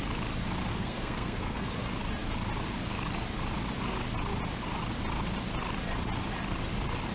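Domestic cat purring steadily while its head and neck are rubbed.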